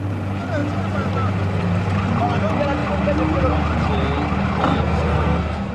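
Steady low drone of a boat engine running, with a faint babble of several overlapping voices in the background.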